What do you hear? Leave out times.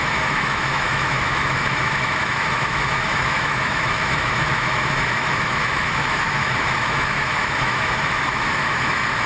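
Freefall wind rushing steadily over a microphone.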